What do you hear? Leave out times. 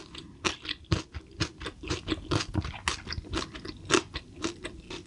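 Close-miked chewing of spicy stir-fried cuttlefish: a dense run of wet mouth clicks and chewing, with the occasional scrape and tap of the utensils on the hot plate.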